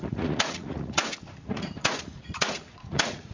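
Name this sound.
shotgun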